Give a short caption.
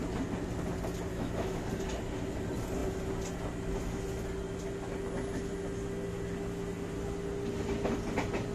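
Ex-JR 203 series electric commuter train heard from inside its motor car while running, a steady rumble of wheels on rail with clickety-clack over the track.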